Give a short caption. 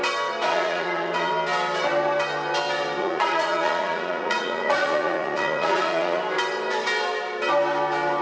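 Several hand-rung church bells swinging in their wooden frame, ringing a loud, continuous peal of overlapping strokes, heard close up in the bell chamber.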